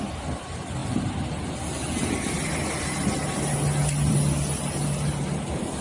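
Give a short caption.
Potato chip line machinery running, including the inclined belt conveyor lifting potatoes.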